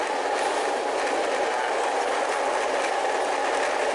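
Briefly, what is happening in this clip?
Steady engine and road noise heard from a moving vehicle in traffic, an even rumble with no change in pitch.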